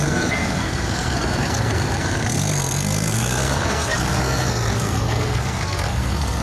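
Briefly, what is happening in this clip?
Diesel tractor engines running under load as they drag land-levelling scrapers through sandy soil, the engine note rising and falling.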